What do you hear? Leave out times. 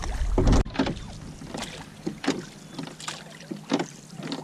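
Small dinghy being rowed across calm water.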